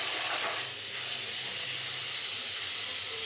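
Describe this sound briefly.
Water running steadily from a tap through a hose into a plastic bucket.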